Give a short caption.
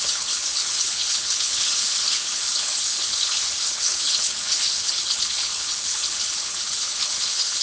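Steady high hiss of battered fish frying in hot oil, with faint scattered crackles.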